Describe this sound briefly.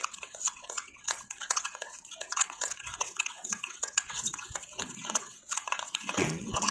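A metal spoon beating a thick coffee-and-sugar paste in a glass bowl, a quick, irregular run of faint clicks and scrapes as the spoon hits and drags against the glass.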